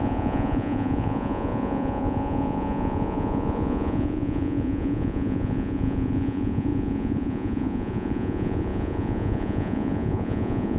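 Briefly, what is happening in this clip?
Car engine under a long acceleration.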